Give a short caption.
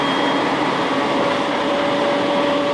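Electric train running at speed, heard from inside the passenger car: a steady rolling rumble with a steady whine that drifts slightly in pitch.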